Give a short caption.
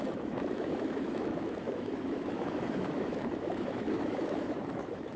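Turbo S side-by-side's engine running hard along a dirt track, its pitch rising and falling over and over with the throttle.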